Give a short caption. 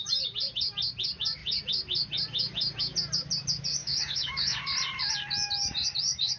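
Caged Oriental skylark singing non-stop.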